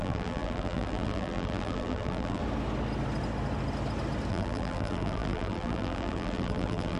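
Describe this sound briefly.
John Deere riding lawn tractor's engine running steadily as it drives across a lawn, a constant drone with no change in speed.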